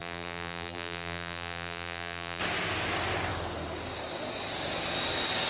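Motorcycle engines growing louder as escort motorbikes approach along the road.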